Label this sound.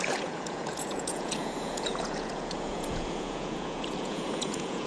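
river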